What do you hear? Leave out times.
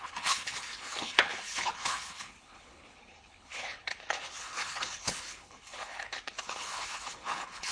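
Paper pages of a hardcover book being turned and flipped by hand, rustling in two stretches with a few sharp ticks.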